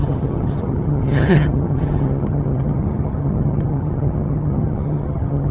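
Steady low rumble of ocean surf and wind on an open beach. About one and a half seconds in there is one short, breathy sound from the fisherman whose pitch falls.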